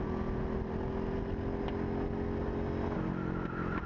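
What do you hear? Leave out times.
Briggs & Stratton LO206 four-stroke single-cylinder kart engine at racing speed.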